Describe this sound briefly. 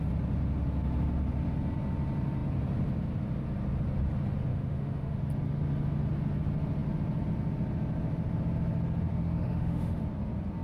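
Front-engine bus's diesel engine running steadily as the bus drives, heard from inside the cab next to the engine housing: a constant low drone whose pitch shifts a little, with a faint steady whine above it.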